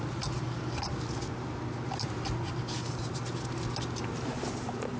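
A few light plastic clicks and taps as the bootloader board of a DQ381 DSG mechatronic unit is handled and lined up on its locating posts, spaced about a second apart, over a faint steady hum.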